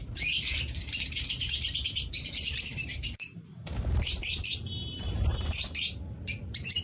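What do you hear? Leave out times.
A flock of small caged parrots, lovebirds among them, chirping and chattering almost without pause in a dense, high-pitched twittering.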